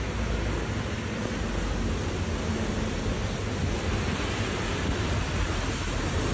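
Loud, steady rushing noise of heavy rain and fast-flowing muddy floodwater, with a low rumble underneath, heard through an open car window.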